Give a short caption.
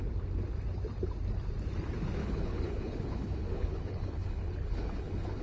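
Steady low rumble of wind on the microphone, with waves washing against rocks.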